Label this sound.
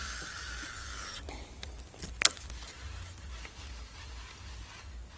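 fishing reel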